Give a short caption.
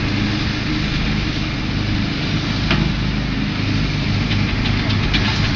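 A steady low mechanical hum with an even pitch.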